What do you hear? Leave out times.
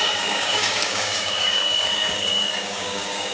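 ST800 multicopter's electric motors and propellers holding a low hover: a steady buzzing hum with a high thin whine that wavers slightly in pitch.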